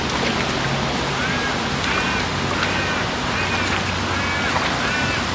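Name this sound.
waterbird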